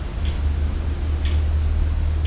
"You are Gone", Atmosphere in a kitchen, Saint-Girons, France - "You are Gone ", atmosphere in a kitchen of an old house.
You are gone, and I am here to listen your absence.
Atmosphere in a kitchen of an old house, in 6 avenue Galliéni, St Girons, France. Clocks and nothing else...